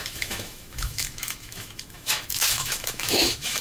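A trading-card pack's wrapper crinkling and tearing as it is ripped open by hand, quiet at first, with sharp crackles in the second half.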